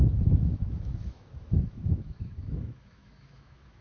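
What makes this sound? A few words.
leopard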